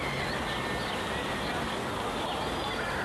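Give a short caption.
Steady low rumble of a boat under way, with birds cawing over it.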